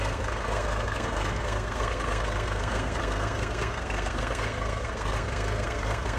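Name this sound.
diesel engine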